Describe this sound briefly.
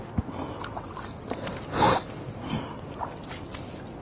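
A man sniffing water up into his nose and clearing it during wudu ablution (istinshaq).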